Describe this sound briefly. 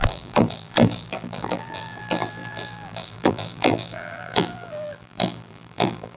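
Hammer striking a chisel against the wooden hull of a boat under construction.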